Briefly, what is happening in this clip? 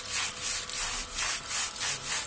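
Stiff plastic-bristled brush scrubbing a wet, rusted motorbike spoke-wheel rim in quick, rhythmic back-and-forth strokes.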